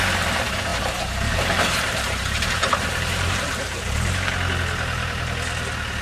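Lifted 4x4's engine running under load, revving up several times as it labours through a muddy water-filled rut, with water and mud splashing around the tyres.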